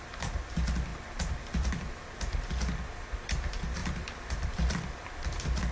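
Computer keyboard keys being pressed in an irregular run of clicks, roughly three a second, each with a dull low thud, as text is edited.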